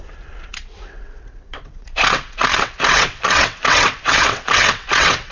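A cordless power tool driving a 13 mm bolt into a transfer case, run in about eleven short, evenly spaced bursts, a little over two a second, starting about two seconds in.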